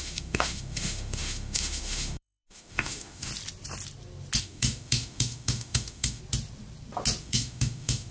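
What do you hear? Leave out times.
Stone pestle grinding wet chili paste in a stone mortar (cobek and ulekan): squelching, crushing strokes with sharp clicks of stone on stone.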